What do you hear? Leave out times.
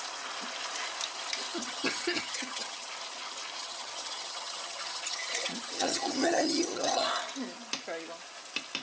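Jackfruit pieces sizzling as they fry in hot oil in a ceramic pan.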